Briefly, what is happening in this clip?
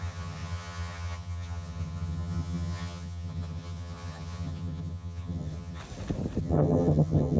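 Wind buffeting the microphone of a camera carried by a skier going downhill.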